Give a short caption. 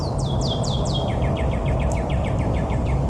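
Songbirds calling: a couple of falling whistles.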